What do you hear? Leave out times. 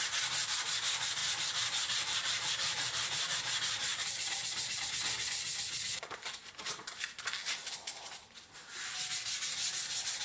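Hand sanding of a screwdriver's steel shaft held in a bench vise, an abrasive sanding block rubbed back and forth along the metal to smooth it after rust removal.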